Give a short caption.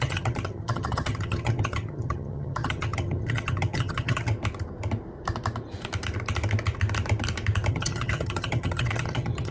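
Steady typing on a Filco Minila-R mechanical keyboard fitted with Glorious Panda tactile switches and lubed Costa stabilizers: a dense run of keystroke clacks broken by a few brief pauses.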